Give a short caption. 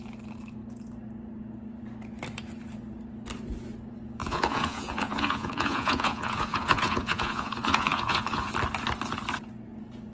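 Iced coffee being made in a plastic cup.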